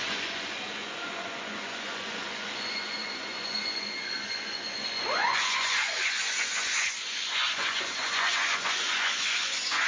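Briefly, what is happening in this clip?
CNC aluminium profile machining centre at work.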